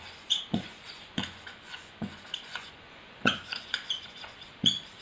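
Marker pen writing on a whiteboard: about a dozen soft, irregular taps and brief squeaks as the tip strokes across the board.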